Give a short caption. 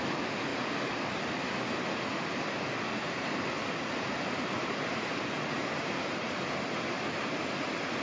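Hara Fudo Falls, a tall waterfall, plunging into its pool in a steady, unbroken rush of falling water.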